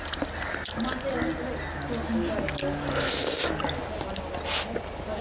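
Close-up chewing of rice and chicken eaten by hand, with scattered wet mouth clicks and a louder noisy mouth sound about three and a half seconds in.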